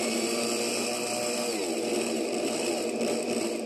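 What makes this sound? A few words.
power drill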